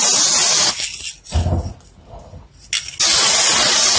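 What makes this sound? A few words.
spray paint can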